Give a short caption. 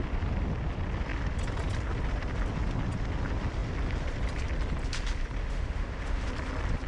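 Wind rushing over the microphone of a camera on a mountain bike descending at speed, heard as a steady, loud, dense rumble, with scattered clicks and rattles from the bike over the rough road.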